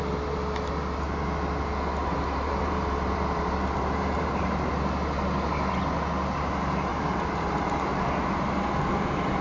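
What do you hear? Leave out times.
Heavy diesel engine of a mobile crane running steadily under load as it hoists a bus.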